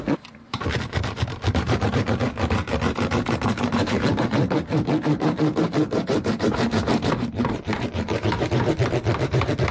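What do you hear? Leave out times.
Small hand roller pressed hard and rolled over foil-faced butyl sound-deadening mat (Silent Coat) on the sheet-metal floor, bonding it down: a rapid, continuous rubbing crinkle of the foil.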